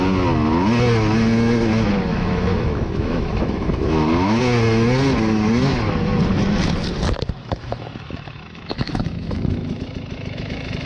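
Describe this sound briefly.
Off-road motorcycle engine revving up and down with the throttle along a dirt trail, over a rush of wind and tyre noise.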